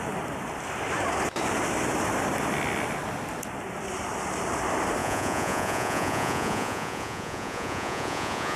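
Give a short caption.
Small sea waves breaking and washing up a gravelly beach.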